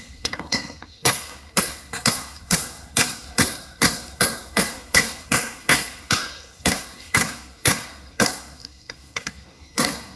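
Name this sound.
hammer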